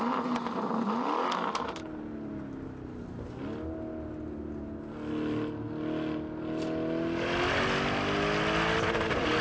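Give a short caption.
Lamborghini Urus twin-turbo V8 engine revving and accelerating hard through the gears, its pitch climbing and falling back with each upshift. It opens with a sudden loud burst.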